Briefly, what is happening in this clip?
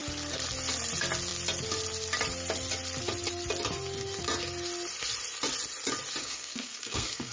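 Garlic, ginger and spring onion sizzling in hot oil in a stainless steel saucepan, with the metal ladle and spatula clicking and scraping against the pan as they are stirred.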